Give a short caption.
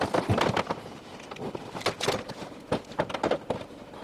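Scattered knocks and clunks of an over-the-range microwave being fitted to its mounting.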